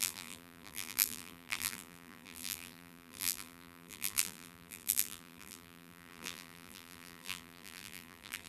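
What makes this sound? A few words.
scissors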